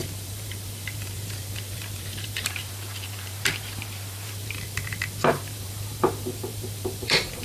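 Parts of a Masterpiece Optimus Prime transforming toy clicking and clacking as they are handled and moved into place: a few separate sharp clicks, the loudest near the end.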